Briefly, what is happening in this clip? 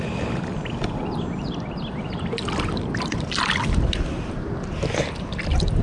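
Largemouth bass released into shallow pond water: several short splashes and sloshes as the fish is dipped and lets go, over a steady low rumble.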